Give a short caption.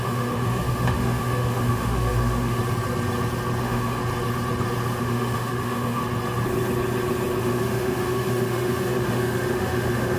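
Electric potter's wheel motor humming steadily as the wheel turns, with the scraping of a metal trimming tool shaving leather-hard porcelain clay from the spinning pot.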